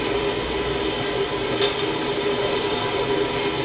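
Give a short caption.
Steady background hum with an even noise bed and a few faint clicks.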